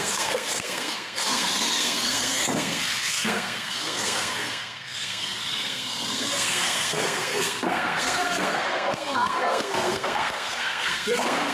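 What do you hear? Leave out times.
Indistinct voices of people in a large echoing hall, mixed with the whir of a radio-controlled monster truck and occasional knocks as it drives over the ramps.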